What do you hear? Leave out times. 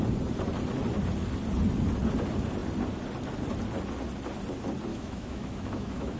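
Steady heavy rain with rolling thunder.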